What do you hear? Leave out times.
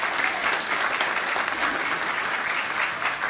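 Audience applauding.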